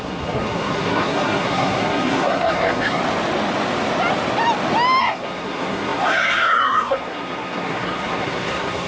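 Ocean surf breaking and washing in at the shoreline, with short high-pitched shrieks and laughter from kids in the whitewater a few times over it.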